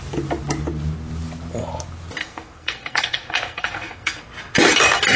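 Metal clinks and knocks as a piston and its connecting rod are worked out of a cylinder bore in a 1.8-litre Integra engine block. A few scattered clicks at first, then a quick run of rattling knocks that grows louder over the last few seconds.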